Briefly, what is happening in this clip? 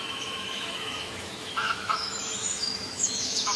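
Several wild birds chirping and calling over one another, short high notes and trills repeating throughout.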